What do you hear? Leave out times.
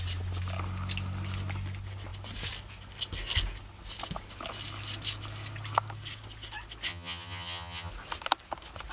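A litter of young puppies scrambling about on bedding in a wooden whelping box: steady scratching and pattering of small paws.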